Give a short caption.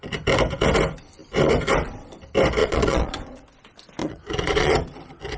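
Sharp hand carving tools cutting cottonwood bark: short scraping, slicing strokes in clusters of a few cuts, with brief pauses between the clusters.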